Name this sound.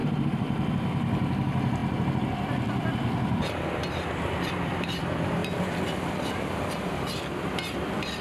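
griddle cooking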